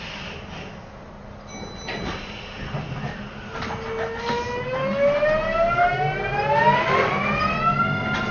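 Kintetsu 9020 series train's Mitsubishi VVVF inverter and traction motors whining as the train pulls away from a station stop: a stack of tones starts about three and a half seconds in and rises smoothly in pitch, levelling off near the end as a second rising whine begins, over a low running rumble that grows louder.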